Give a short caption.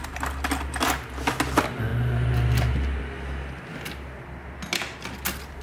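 Small hard objects clicking and clattering: tools being rummaged through on a workbench while a pointing tool is picked out.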